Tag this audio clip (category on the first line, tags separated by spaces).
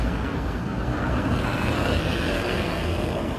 Sound effects > Vehicles
car vehicle automobile